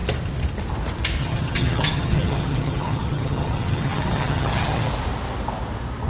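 Bicycle rolling over tiled paving: a steady low rumble with scattered light clicks and rattles.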